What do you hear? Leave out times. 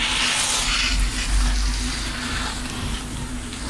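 Chairlift ride: a steady low hum from the lift, broken by occasional short rattles and clicks.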